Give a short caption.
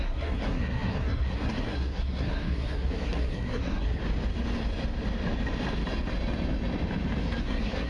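Freight cars of a long mixed freight train rolling past: tank cars, covered hoppers and boxcars making a steady, loud rumble, with the wheels clicking over the rail joints.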